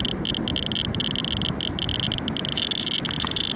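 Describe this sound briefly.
RadiaCode 102 scintillation radiation detector clicking rapidly in a dense, steady stream of high-pitched counts. It is held against uranium-bearing copper shale reading about one microsievert per hour, and the fast click rate is the sign of elevated radiation.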